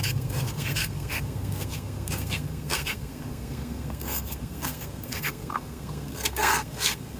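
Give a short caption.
Black marker drawing on a small card: faint, short, irregular scratches of the nib as each stroke is inked, over a faint low hum.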